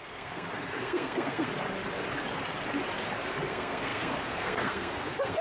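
River water flowing: a steady rushing noise.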